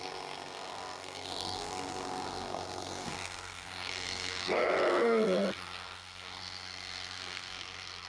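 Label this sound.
sheep clippers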